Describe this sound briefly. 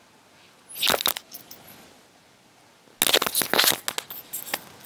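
Handling noise of paper: brief bursts of rustling and sharp clicks as the pages of a book are leafed through.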